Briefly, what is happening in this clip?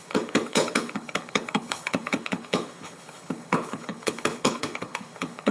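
A Stampin' Up! ink pad tapped and pressed repeatedly onto a large wood-grain rubber stamp on a clear acrylic block, inking it.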